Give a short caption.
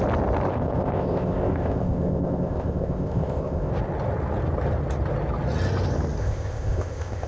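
A 4x4 driving on a paved road: a steady engine and tyre rumble, with wind buffeting the camera microphone.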